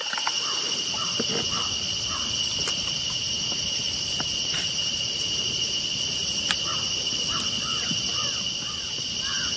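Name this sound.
crickets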